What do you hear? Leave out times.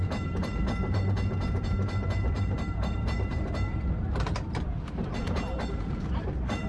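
Historic İstiklal Avenue tram running slowly on its rails, heard from inside the car as a steady low rumble of motor and wheels.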